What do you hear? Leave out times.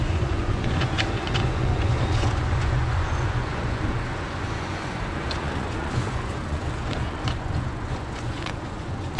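Street traffic heard from a moving bicycle: a steady low rumble of road and wind noise with motor vehicles around.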